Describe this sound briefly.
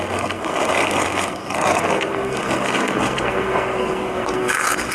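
Eating by hand from a plastic food container: small scattered clicks and rustles of fingers working rice against plastic.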